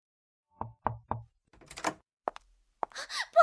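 Three quick knocks on a door about a second in, followed by a short click. A voice cries out near the end.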